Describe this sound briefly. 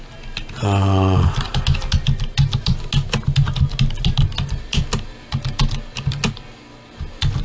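Typing on a computer keyboard: quick runs of keystrokes.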